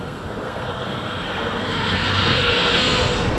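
A distant engine's steady rushing noise that grows louder over the last two seconds.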